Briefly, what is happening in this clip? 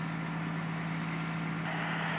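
Fire truck engine running steadily at a constant pitch.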